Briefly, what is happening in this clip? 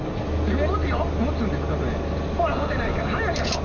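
Radio talk playing in a heavy truck's cab over the truck engine's steady low drone.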